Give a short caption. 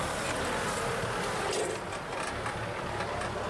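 Kubota 6040 tractor's diesel engine running steadily under load as it pulls a seven-disc plough through dry soil, mixed with the churning of the discs and soil; the engine runs light, without strain.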